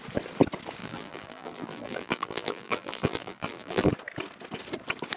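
Irregular clatter of sharp knocks and taps, several a second, some with a dull thud.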